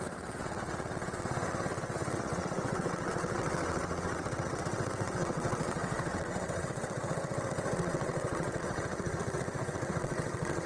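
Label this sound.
lawnmower engine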